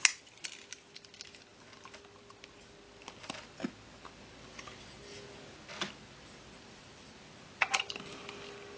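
Scattered small clicks and taps of hands working a Bolex B8 8mm cine camera: the side door is opened and a film reel is handled against the metal body and the reel posts inside. The clicks come in little clusters, most of them near the start and again around seven and a half seconds in.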